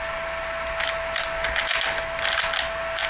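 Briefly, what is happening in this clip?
A 3x3 puzzle cube being turned rapidly by hand: quick plastic clicks of its layers snapping round, in irregular flurries with short pauses, over a faint steady tone.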